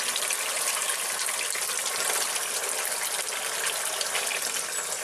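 Thick asam pedas curry sauce boiling in a wok, a steady bubbling with many small pops and crackles, as a wooden spatula stirs brinjals into it.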